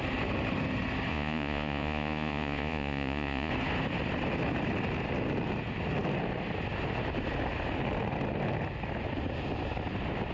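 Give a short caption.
BMW R 1250 GS Adventure Rally's boxer-twin engine running at steady speed under a heavy rush of wind and road noise, heard from the rider's seat.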